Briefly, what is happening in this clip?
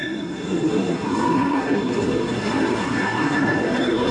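Freight train of covered hopper cars rolling past at close range, steel wheels on the rails giving a steady rumble and clatter.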